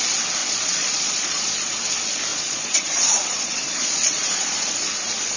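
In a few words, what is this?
sizzling food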